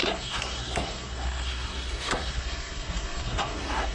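Several faint, scattered metallic clicks and taps, a second or so apart, as hand tools such as an Allen key and spanners are handled against the throttle linkage and set down.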